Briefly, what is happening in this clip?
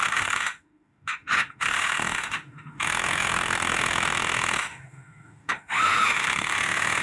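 Cordless impact wrench hammering on a Honda Vario scooter's exhaust mounting bolts: many short bursts.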